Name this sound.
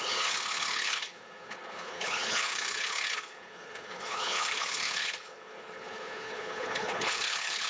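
impact wrench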